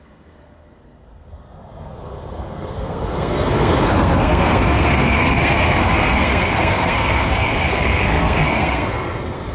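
LNER Azuma (Hitachi Class 800-series) high-speed train passing at speed. The rush of the train builds over a few seconds and holds loud with a steady high ringing tone while the coaches go by, then falls away near the end.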